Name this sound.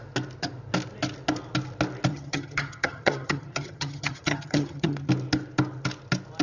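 frost scraping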